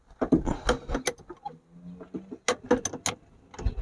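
Metal hand tools clinking and clicking against each other and the engine's fittings in short, irregular clusters, with no engine running.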